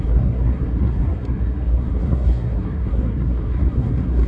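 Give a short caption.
Steady low rumble inside the cabin of an Infiniti Q50 Red Sport 400 cruising on a snow-covered highway: tyre and road noise with the engine running underneath.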